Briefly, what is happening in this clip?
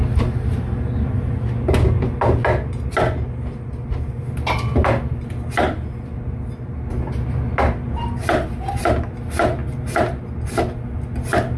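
Kitchen knife working through a humpback red snapper on a cutting board.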